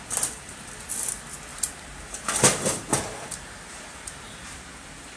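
Handling noises from an old circular saw's metal housing being turned over on a workbench: a few scattered knocks and a scrape, then a cluster of knocks about two and a half seconds in as it is set down.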